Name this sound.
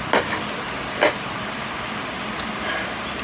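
fork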